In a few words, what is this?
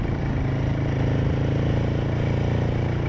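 motorcycle engine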